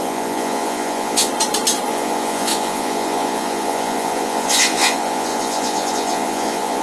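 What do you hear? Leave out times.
A steady rushing noise with a few light metallic clinks and taps over it.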